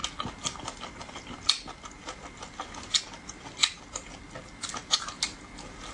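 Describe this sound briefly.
A person eating close to the microphone.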